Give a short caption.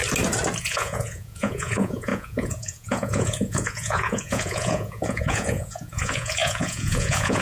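A hand rubbing and turning a raw whole chicken in a glass baking dish: faint, irregular wet smacks and squishes of the damp skin against the hand and the glass.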